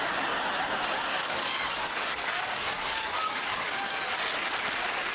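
Studio audience applauding, starting suddenly and holding steady, with a few faint shouts in the middle.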